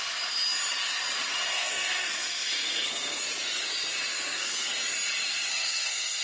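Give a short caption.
Armstrong Siddeley Viper turbojets of Jet Provost trainers running at taxi power: a loud, steady, high-pitched jet whine with several shrill tones that drift slowly in pitch over a rushing hiss.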